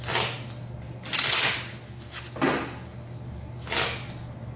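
A deck of regular playing cards being shuffled by hand: four short papery bursts about a second apart, the one just past the middle a sharp snap.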